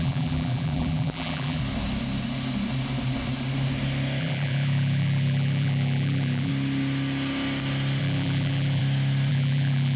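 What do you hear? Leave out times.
3/4-inch Kennametal HARVI I TE end mill in a CNC machining centre cutting 316 stainless steel on a dynamic toolpath: a steady, pitched machining hum.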